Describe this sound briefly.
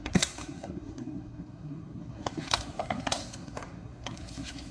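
Thick soapy baking-soda cleaning paste being worked by hand. Irregular wet clicks and crackles.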